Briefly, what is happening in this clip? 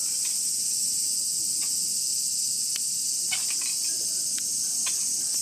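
Loud, steady high-pitched chorus of insects.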